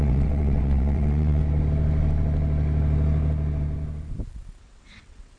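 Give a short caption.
John Deere 4755 tractor's diesel engine running steadily under heavy load, pulling a five-furrow reversible plough through the soil, heard from inside the cab.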